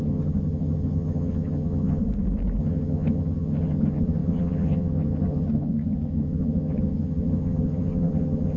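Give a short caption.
Steady wind rumble buffeting the microphone of a camera riding on a racing bicycle, with faint scattered ticks over it.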